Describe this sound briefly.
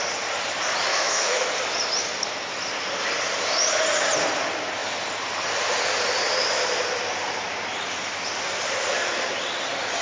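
Tekno EB48 1/8-scale electric RC buggies running on a dirt track: high-pitched motor and drivetrain whines that rise and fall with the throttle over a steady noisy rush.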